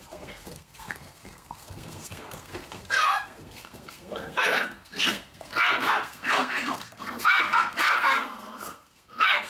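Shiba Inu puppies barking while they play-fight: a quick run of short, high barks and yaps starting about two and a half seconds in and stopping shortly before the end.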